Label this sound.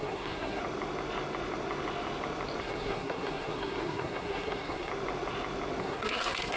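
slide projector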